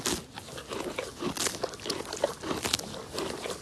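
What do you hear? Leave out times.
A pony tearing grass and chewing it close up.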